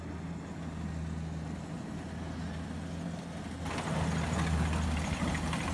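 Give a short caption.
Kubota crawler combine harvester running as it cuts ripe rice, a steady heavy engine drone with a low pulsing throb.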